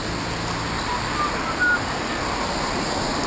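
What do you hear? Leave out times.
Steady wind and road noise while riding a fixed-gear bicycle through street traffic.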